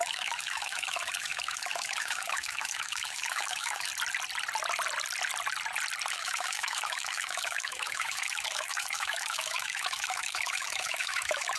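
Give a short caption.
Shallow creek water trickling and splashing over rocks, a steady run of small splashes.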